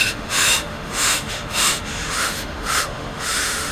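Rhythmic puffing breaths, about seven short blown-out breaths roughly every half second or so: the paced breathing taught in a pregnancy breathing course, used to get through the pain.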